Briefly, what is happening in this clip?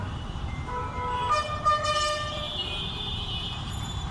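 Steady road-traffic rumble with vehicle horns honking.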